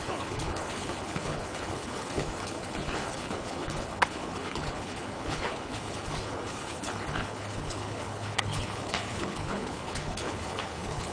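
Hoofbeats of a ridden horse trotting on sand footing, an uneven run of soft clip-clops. Two sharper clicks stand out, one about four seconds in and another about eight and a half seconds in.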